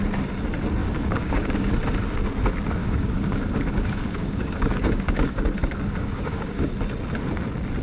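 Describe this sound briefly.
Mountain bike being ridden along a dirt trail: a steady rushing of wind on the microphone mixed with tyre rumble over the dirt.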